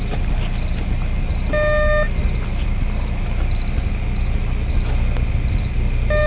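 Metal detector giving two beeps: a half-second tone about one and a half seconds in and a shorter one near the end, each signalling metal under the coil. Crickets chirp steadily throughout, over a constant low hum.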